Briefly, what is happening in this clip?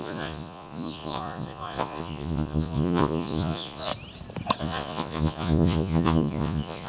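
Tennis rally on a hard court: racquets striking the ball back and forth, with repeated sharp pops and players' footsteps.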